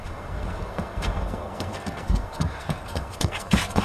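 A child's running footsteps on a wooden boardwalk: quick, even thuds on the boards that grow louder as the runner comes closer.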